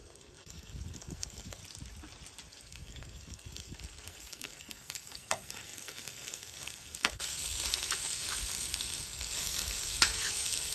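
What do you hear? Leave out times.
Food frying in a pan.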